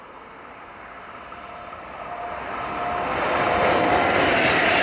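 Class 390 Pendolino electric train approaching at speed and passing close by. Its sound grows steadily louder over about five seconds, then holds as a loud rush of wheels on rail and air.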